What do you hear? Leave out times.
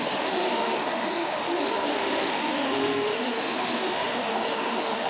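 Bissell PowerForce Helix Turbo upright vacuum cleaner running steadily while pushed over carpet: a continuous motor rush with a thin, steady high whine on top.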